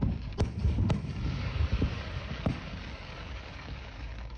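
Aerial firework shells bursting with sharp booms: several in quick succession in the first second, another about two and a half seconds in and a loud one near the end, with a crackling hiss between the bangs.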